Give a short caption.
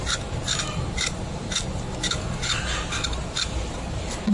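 Small curved knife scraping and paring the skin off taro corms (gati kochu) held in the hand.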